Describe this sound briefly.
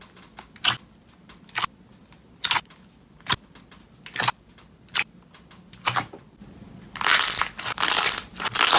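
Slime being pressed and poked by hand, giving bursts of dense crackling and popping.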